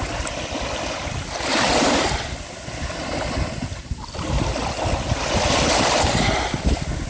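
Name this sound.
waves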